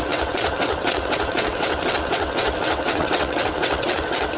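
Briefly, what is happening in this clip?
Brother electric sewing machine running steadily, its needle punching a rapid, even rhythm as it sews a zigzag stitch through the paper edge of an envelope.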